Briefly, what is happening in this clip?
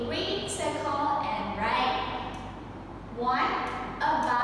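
Only speech: a woman talking in phrases throughout, with short pauses between them.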